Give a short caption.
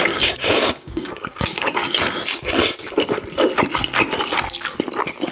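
A person eating black-bean-sauce ramen noodles: wet chewing, smacking and small clicks throughout.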